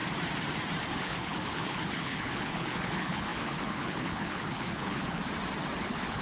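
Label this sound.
floodwater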